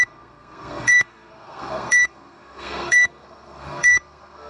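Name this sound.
timer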